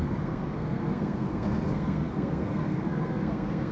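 Steady low rumble and hum inside a car of a Montreal Metro AZUR train, a rubber-tyred metro train.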